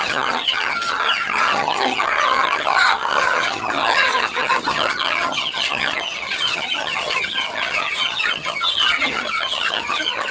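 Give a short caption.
A flock of chickens clucking and calling over one another in a dense, continuous chorus.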